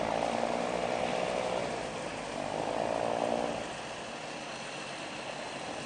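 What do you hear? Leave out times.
Barge engine running loud and steady.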